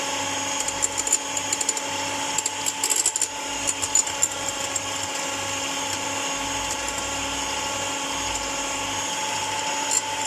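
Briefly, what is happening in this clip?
Electric hand mixer running steadily with a motor whine, its beaters whipping egg whites into meringue in a glass bowl, with irregular clicks and rattles throughout.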